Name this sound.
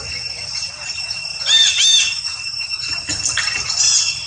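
animal calls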